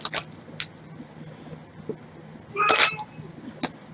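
Trading card being handled in and slid out of a rigid plastic toploader, giving light plastic clicks and rustles. There is a short crinkly rustle about two and a half seconds in and a single click near the end.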